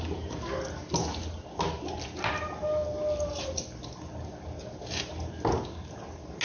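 Raw turkey neck pieces being washed by hand in a stainless steel bowl of water: water dripping and splashing as pieces are lifted out, with a handful of short sharp splashes scattered through.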